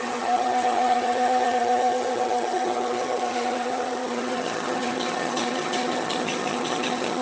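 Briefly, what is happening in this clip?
Motors of a homemade wall-painting robot whining as it moves its arm and paint roller.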